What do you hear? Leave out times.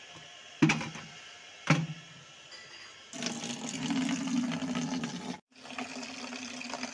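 A few knocks and clunks of handling.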